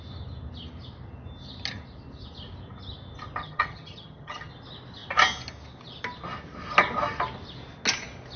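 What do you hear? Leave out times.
Sharp metallic clicks and scraping as a Nissan X-Trail's rear drum-in-disc brake rotor is turned by hand and a screwdriver through its adjuster hole sets the handbrake shoes.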